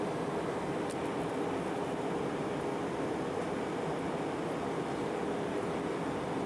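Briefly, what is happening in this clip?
Steady rush of engine and airflow noise inside a passenger airliner's cabin in flight.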